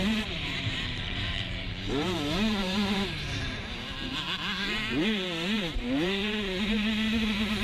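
Motocross bike engine heard from the rider's helmet camera, its pitch sweeping up and dropping back several times as the rider works the throttle and shifts, then holding a steady pitch near the end.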